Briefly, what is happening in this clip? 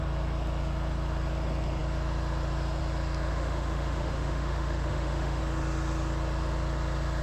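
High-pressure drain jetter's engine running steadily under load.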